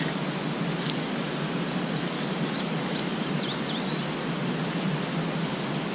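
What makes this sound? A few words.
outdoor ambience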